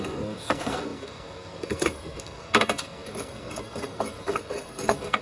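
Irregular knocks and clicks from handling a plastic-bodied disc sander and a small metal clamp on a wooden workbench, the loudest knock about two and a half seconds in.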